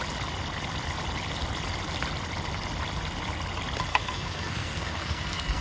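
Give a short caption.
Curry simmering in a clay handi pot over a wood fire: a steady bubbling sizzle.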